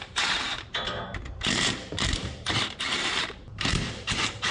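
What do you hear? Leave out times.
Ratchet wrench worked in quick, irregular strokes, clicking as it turns a bolt.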